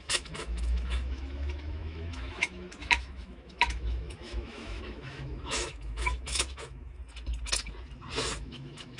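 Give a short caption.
Close-up eating sounds of instant noodles with boiled eggs: slurping noodles and broth, and a metal fork and spoon clinking and scraping against the bowl in many short clicks.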